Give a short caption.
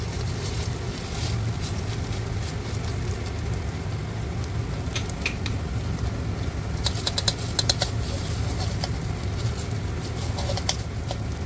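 Pumpkin pancake batter frying in hot oil in a wok.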